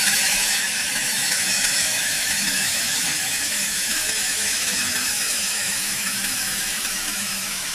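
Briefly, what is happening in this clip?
Hot lime-and-chili sauce poured in a thin stream from a pot onto a plate of steamed fish.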